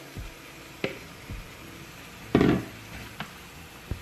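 Vegetables and broth sizzling in a pan while rice noodles are stirred in with a wooden spatula, giving a few light knocks and one louder scrape about two and a half seconds in.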